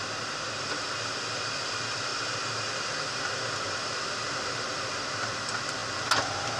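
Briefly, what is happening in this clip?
Steady rush of air over a glider's closed canopy in flight: an even hiss with no engine.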